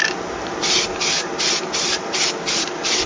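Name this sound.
spray paint can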